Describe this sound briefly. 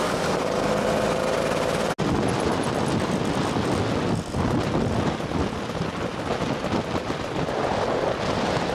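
Classic two-stroke Vespa scooter engines running on the move, mixed with heavy wind and road noise.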